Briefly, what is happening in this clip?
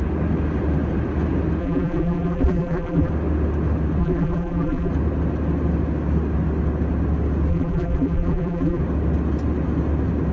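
Steady cabin noise of an Airbus A320-232 in flight, heard inside the cabin: the rush of air over the fuselage over the low drone of its IAE V2500 engines.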